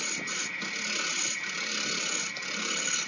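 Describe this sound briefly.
A long-handled gouge cutting into a large log spinning on a wood lathe: a continuous rough, scraping hiss as shavings tear off. The noise dips briefly and irregularly as the cut comes and goes.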